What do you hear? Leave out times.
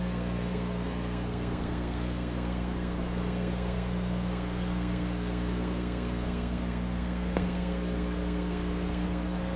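Steady electrical mains hum with a stack of overtones over faint hiss, unchanging throughout.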